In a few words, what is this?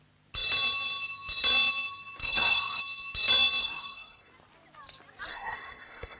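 bell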